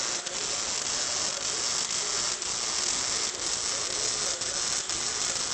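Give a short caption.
MIG welding arc burning on sheet steel: a steady, loud crackling hiss that starts just after a momentary break and holds through a continuous bead.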